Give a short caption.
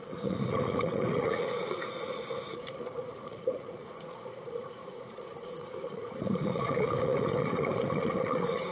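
Scuba diver breathing through a regulator underwater.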